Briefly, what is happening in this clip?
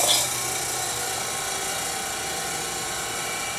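A switch clicks.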